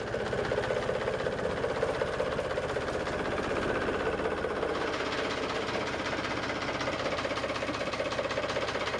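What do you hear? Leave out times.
Yamaha YD25's inboard diesel engine idling steadily.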